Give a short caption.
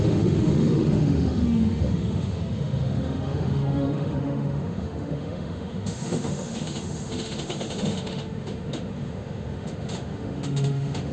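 PAZ 320405 city bus engine heard from inside the cabin: loud while moving.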